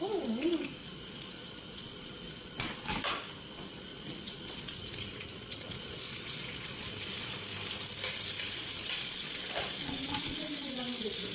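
Food frying in a pan, a steady sizzle that grows louder a little past halfway. Two sharp knocks come about two and a half and three seconds in.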